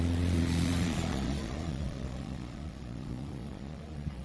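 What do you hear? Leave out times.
A motor vehicle engine running.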